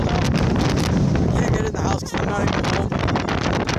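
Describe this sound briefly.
Wind blowing across a phone's microphone, loud and uneven, dropping off briefly between gusts.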